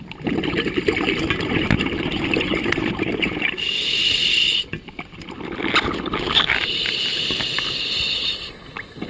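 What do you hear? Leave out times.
Scuba diver breathing through a regulator underwater, about five slow breaths.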